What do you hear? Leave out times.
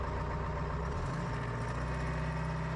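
Pettibone PM245 wheel loader's engine running while the Allison Torqmatic transmission's clutch and converter charge pressures are tested.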